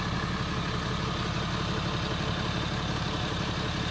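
A vehicle engine idling steadily, a low even rumble with no change in speed.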